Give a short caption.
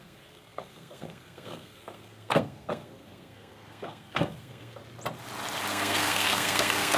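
Ground-meat taco filling sizzling in a nonstick skillet as it is stirred with a wooden spatula.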